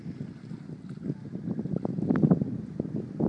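Wind buffeting a phone microphone, an uneven low rumble that gusts louder for the last second and a half.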